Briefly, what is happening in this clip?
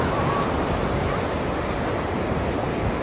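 Ocean surf washing on the beach, with wind buffeting the microphone: a steady rushing noise.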